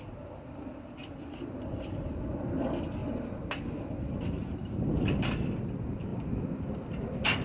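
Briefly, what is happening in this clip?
Rustling and dragging of a fabric trailer cover being pulled over a travel trailer's roof, with scattered clicks and uneven wind rumble on the microphone.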